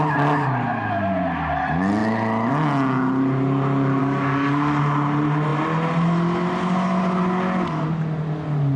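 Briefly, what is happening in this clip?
Nissan S13 drift car's engine revving up and down over and over as it slides, with tyres squealing and skidding through the drifts.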